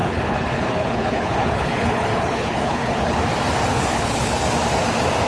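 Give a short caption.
N700 series Shinkansen departing and gathering speed past the platform: a steady rush of wheels on rail and running gear with a hum of steady tones from the traction motors.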